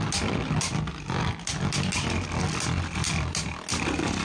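Two Beyblade Burst tops spinning against each other in a plastic stadium: repeated sharp clicks, a few a second and irregular, as they strike each other and the walls, over a low whirring rumble.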